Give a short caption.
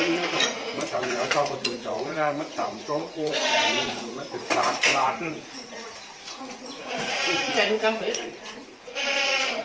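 Several people talking over a meal, with a few sharp clinks of bowls and chopsticks.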